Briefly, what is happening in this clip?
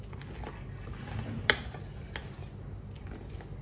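Small irregular clicks and crinkles of a packet of baking powder being tapped and shaken out over a bowl of batter.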